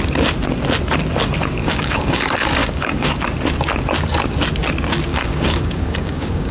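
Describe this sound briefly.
Close-miked biting and chewing of crispy battered fried food, starting with an onion ring.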